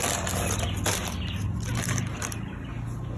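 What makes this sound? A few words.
plastic bag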